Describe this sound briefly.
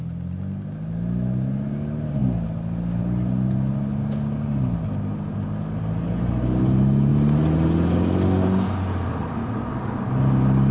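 Mercedes CLA250's turbocharged four-cylinder engine heard from inside the cabin, pulling through the gears.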